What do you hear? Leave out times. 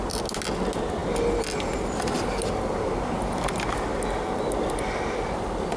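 Small screw being fitted into a model locomotive's plastic tender chassis with tweezers and a jeweller's screwdriver.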